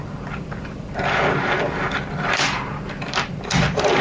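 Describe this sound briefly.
Handling noise from a 3D-printed plastic hand: irregular clicks, knocks and rustles as it is picked up, its jointed fingers shift, and it is set down on a desk.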